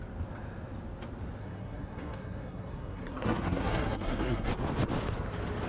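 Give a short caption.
Scrap metal and appliance parts clattering and banging as they are thrown out of a steel pickup bed, a run of separate knocks and crashes.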